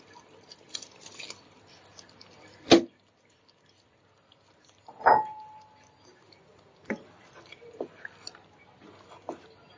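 Kitchen utensil sounds at a nonstick cooking pot: a sharp knock about three seconds in, then a clink with a short ringing tone. After that comes a series of light knocks as a spatula stirs boiled eggs through the thick korma gravy.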